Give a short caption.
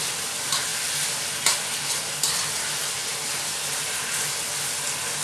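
Chicken adobo pieces frying in a nonstick wok, a steady sizzle, with a few sharp clicks and knocks as the pieces are stirred against the pan.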